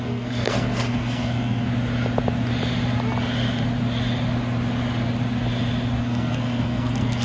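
Steady low hum of a machine or appliance in the room, with a single faint click about half a second in.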